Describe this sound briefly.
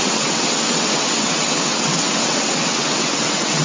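Steady, even hiss of water.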